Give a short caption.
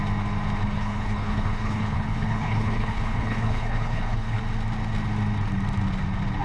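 Mazda MX-5 race car's four-cylinder engine running hard under load, heard from inside the cockpit.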